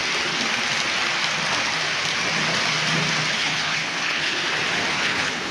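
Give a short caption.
H0-scale model freight train of tank wagons rolling past on the layout's track: a steady rushing rattle of metal wheels on the rails.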